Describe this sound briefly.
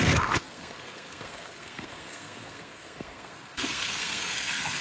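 Flowing water of a mountain creek.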